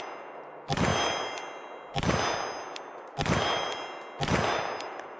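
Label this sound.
pistol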